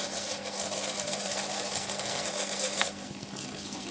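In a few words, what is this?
machine mechanism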